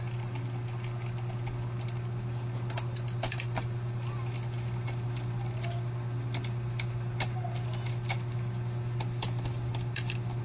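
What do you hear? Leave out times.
Scattered small clicks and taps of a screwdriver and screws on the plastic bottom case of an Acer Aspire A314-32 laptop as its screws are taken out, over a steady low hum.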